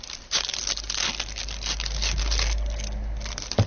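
Crinkling and tearing of a trading-card pack wrapper being handled and opened, with a sharp knock near the end.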